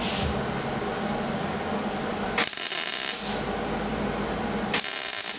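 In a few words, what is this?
MIG welder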